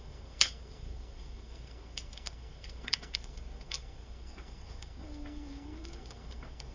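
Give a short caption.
Scattered clicks and light clatter of a folding camp table's metal tube leg frame being worked open by hand.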